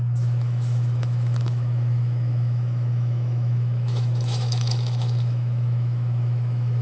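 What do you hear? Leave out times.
Steady low electrical hum.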